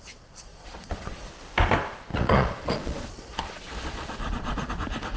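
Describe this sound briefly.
Scalpel and craft knife cutting and scraping the dried cane of a friscalettu (Sicilian cane flute) as the labium is roughed out.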